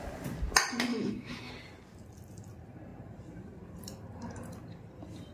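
A single sharp knock about half a second in, then faint, quiet small sounds of someone eating sewai from a bowl.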